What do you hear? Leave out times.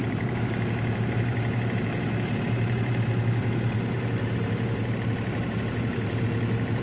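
John Deere compact tractor's diesel engine running steadily while bush hogging, a constant low drone with no change in speed.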